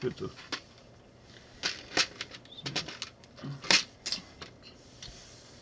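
Small plastic clamp bricks clicking and rattling as hands rummage through them in plastic tubs, a string of sharp clicks loudest about four seconds in and thinning out near the end.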